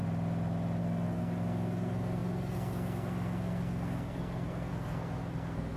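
Roush 427 stroker V8 of a Backdraft Shelby Cobra running steadily through its side pipes as the car cruises on the road. The upper part of the note eases slightly about three and a half seconds in.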